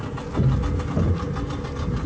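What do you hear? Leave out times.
Yamaha 40 hp outboard motor idling steadily, with a few sharp knocks over the hum.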